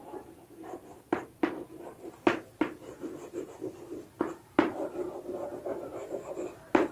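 Chalk writing on a chalkboard, faint: a series of sharp taps as the chalk strikes the board, with light scratching between the strokes.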